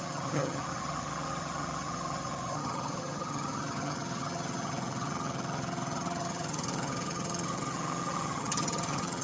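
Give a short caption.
Small engine of a FORT Alien HY 5.2 tracked dumper running steadily under load as it is driven through deep mud.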